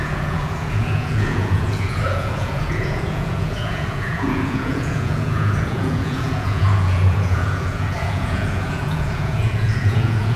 Feeling the remoteness in the underground mine. We are far from everything and deeply underground. Water is falling in the tunnel in a distant and melancholic constant rain.